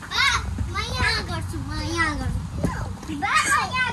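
Young children's voices: several short, high-pitched calls and shouts of children at play, with no clear words.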